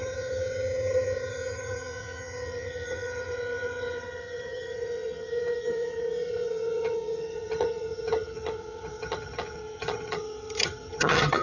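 Pull-test rig loading a knotted dynamic climbing rope to failure. A steady motor whine sinks slowly in pitch, with crackling ticks from the tightening rope coming faster and faster, then a loud snap near the end as the rope breaks.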